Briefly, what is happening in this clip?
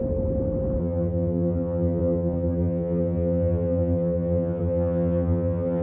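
A single steady pure tone held without a break over a low rumbling drone, as in a meditation 'healing frequency' track.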